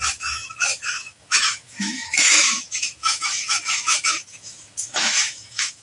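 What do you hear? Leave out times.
Fabric scissors cutting through blouse cloth along a chalk line.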